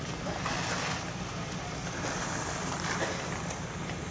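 Steady outdoor background noise with a low steady hum underneath and a few faint ticks.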